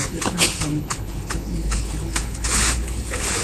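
A thatcher's leggett, a flat wooden dressing tool, knocking and dressing the ends of the reed thatch into place: a series of irregular dull knocks with rustling reed, and a longer rustle about two and a half seconds in.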